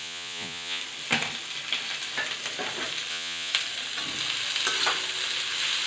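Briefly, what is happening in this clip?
Shredded vegetables sizzling in hot oil in a kadai while a steel spatula stirs them, with a few sharp scrapes and clinks of the spatula against the pan.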